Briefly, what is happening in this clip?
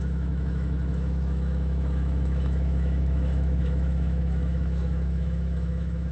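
Xiaomi Mijia VDW0401M dishwasher giving a loud, steady low hum from its base, the strange sound the owner reports alongside a leak from the bottom.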